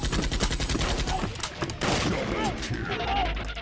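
Rapid automatic gunfire, many shots a second in a continuous stream.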